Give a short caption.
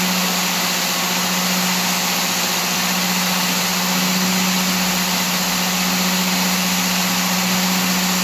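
Bosch angle grinder switched on and spinning up to speed, running steadily at full speed with a hum and whine.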